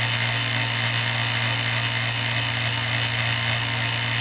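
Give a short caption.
Two-stage rotary vane vacuum pump running steadily with a strong low electric-motor hum and hiss, pulling a vacuum on an automotive air-conditioning system.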